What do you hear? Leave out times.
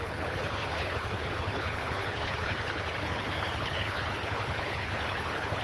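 Flowing river water: a steady, even rush with no breaks.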